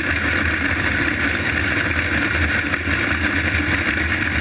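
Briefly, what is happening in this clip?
On-board sound of a small winged dirt-track sprint car's engine running steadily at racing speed: a loud, even drone with little change in pitch.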